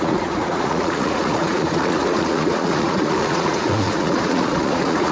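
Shallow rocky river flowing over stones: a steady, even water noise.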